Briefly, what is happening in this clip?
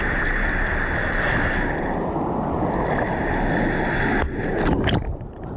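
Sea water sloshing and splashing over a camera held at the surface as a bodyboarder paddles through broken waves, with whitewater washing past.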